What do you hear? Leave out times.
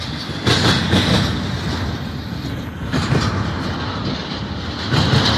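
Double-stack intermodal train's well cars rolling past close by.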